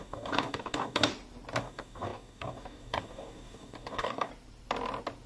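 Unicomp Ultra Classic keyboard being handled and pressed on: faint, irregular clicks and creaks from its plastic frame and keys.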